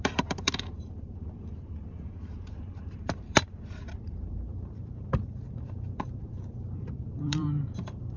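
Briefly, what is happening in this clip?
Broccoli being cut with a knife and broken into florets on a tray.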